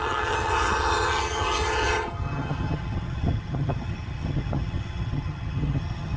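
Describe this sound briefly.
Norfolk Southern diesel locomotive's air horn sounding for a grade crossing.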